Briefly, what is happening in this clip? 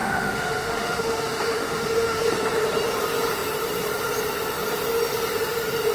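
Amtrak Northeast Regional train, an ACS-64 electric locomotive hauling a string of coaches, passing at speed.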